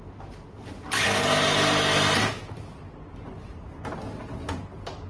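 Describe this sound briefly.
Nuova Simonelli Oscar espresso machine flushing its group head.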